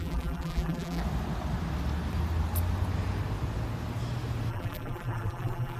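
City street traffic: a steady low rumble of vehicle engines on the road alongside.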